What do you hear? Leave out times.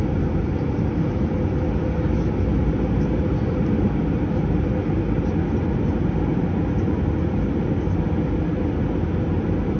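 Jet airliner in flight heard from inside the cabin: a steady, low rumble of the turbofan engines and airflow that does not change.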